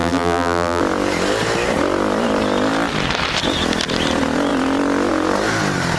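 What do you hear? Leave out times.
KTM 350 SX-F's single-cylinder four-stroke engine being ridden hard, its pitch rising and dropping over and over as the rider accelerates, shifts and backs off.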